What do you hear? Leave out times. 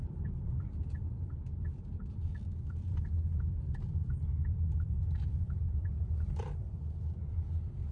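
Steady low road and tyre rumble heard inside the cabin of a Hyundai Palisade SUV as it drives along.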